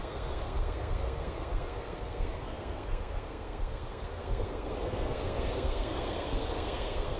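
Steady wind rushing over the microphone with a low rumble, over the wash of ocean surf.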